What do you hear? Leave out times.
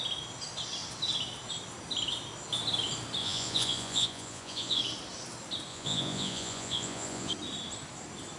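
Late-summer backyard chorus of crickets and birds.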